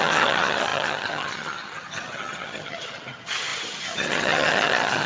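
Theatre audience laughing in two waves: a burst at the start that dies down, then a second swell of laughter a little past halfway through.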